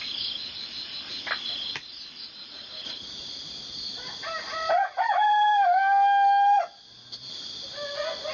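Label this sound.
rooster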